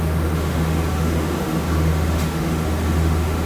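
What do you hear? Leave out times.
Steady low mechanical hum of running shop equipment.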